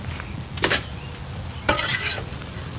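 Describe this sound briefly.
Metal spatula scraping under chicken thighs on a wire grill grate, prying them loose and lifting them off, in several short scrapes and clinks.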